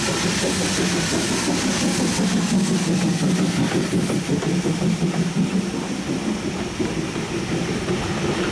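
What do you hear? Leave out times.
Steam tank locomotive and its passenger carriages passing close by, the wheels clattering over the rails.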